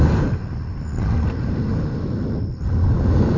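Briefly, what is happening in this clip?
JCB 4CX backhoe loader's diesel engine running under load, its pitch rising and falling several times as it is revved up and eased back while the machine works.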